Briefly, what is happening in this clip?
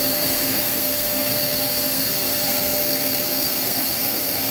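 The 10,000 RPM spindle of an Akira-Seiki Performa V4C CNC vertical machining center spinning freely at about 3,000 RPM, a steady whirring hum with a few steady tones.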